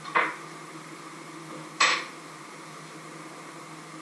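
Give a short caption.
Steady kitchen hum with three sharp clinks of a utensil against a pan.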